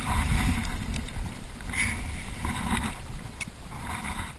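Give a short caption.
Water sloshing and lapping against a fishing kayak's hull as a ray is lifted aboard.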